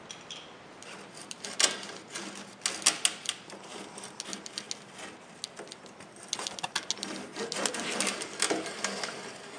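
A screen spline roller's metal wheel pressing rubber spline and screen mesh into a metal door frame's channel: a run of irregular clicks and crackles, in two busier spells.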